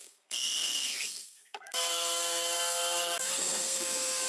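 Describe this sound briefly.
Makita 4327 jigsaw cutting through a thick wooden board.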